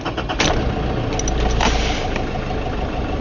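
The warm 2.5-litre YD25 turbodiesel of a Nissan Pathfinder is cranked by the starter, catches and settles into idle, heard from inside the cab.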